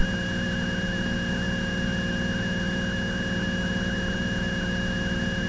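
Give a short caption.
Steady electrical hum and thin whine with a faint hiss from an aircraft intercom audio line between transmissions.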